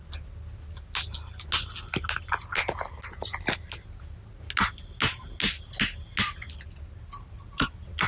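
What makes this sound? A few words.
slime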